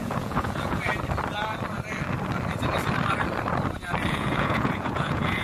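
Wind buffeting the microphone: a loud, ragged rumble, with faint voices under it.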